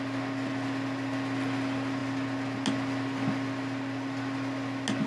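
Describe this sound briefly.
Computer mouse clicks.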